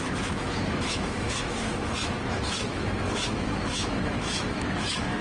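Bottom bracket cup being turned in by hand: short rubbing scrapes about twice a second as the fingers work it round.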